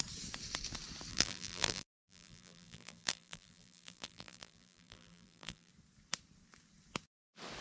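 Wood campfire crackling, with scattered sharp pops. It is loudest for the first two seconds, cuts out completely for a moment twice, and is quieter with sparser pops in between.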